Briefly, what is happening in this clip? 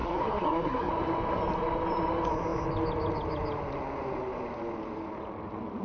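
Dirwin Pioneer 26x4 fat tire e-bike riding on concrete: a steady whirring hum of tyres and drive over a low rumble.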